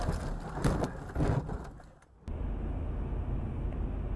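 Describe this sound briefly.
A car collision.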